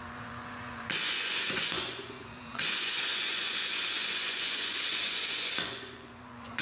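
Compressed air hissing loudly out of a Rolair JC10 air compressor in abrupt on-off bursts, with a faint low hum in the short gaps between them. The tank pressure is falling: the repaired on-off circuit is not holding air.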